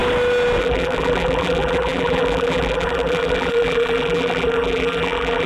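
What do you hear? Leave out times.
Electric pusher motor and propeller of an F-27Q Stryker flying wing, heard from its onboard camera in flight: a steady whine that sags slightly.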